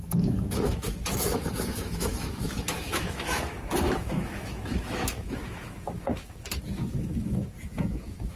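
Red potatoes and then carrots being dropped and laid into a cast iron Dutch oven of simmering broth: a few sharp knocks and plops, the loudest about half a second in.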